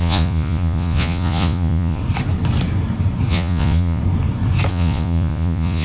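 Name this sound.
trading cards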